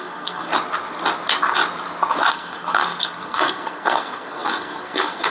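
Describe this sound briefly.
A person chewing and crunching mouthfuls of food, raw leafy greens among them, with frequent sharp mouth smacks and clicks.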